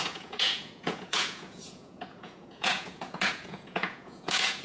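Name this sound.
laptop bezel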